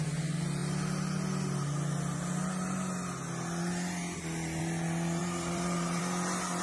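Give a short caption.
Suzuki Jimny engine held at high, steady revs under load as the 4x4 works up a muddy track.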